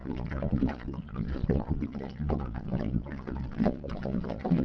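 Wind gusting over the microphone and water lapping against a small boat's hull, heard as an uneven rumble with scattered knocks.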